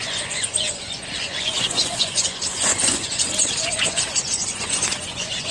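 Birds calling faintly and repeatedly, with a few short rustles from a woven plastic sack being untied and pulled open.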